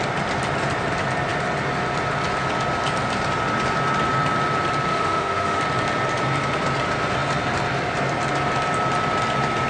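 Model railroad freight cars rolling past on the track, their wheels clicking lightly and unevenly over the rail joints, over a steady high whine.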